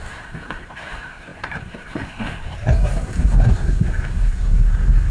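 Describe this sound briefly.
Light water splashing at the surface with scattered small clicks.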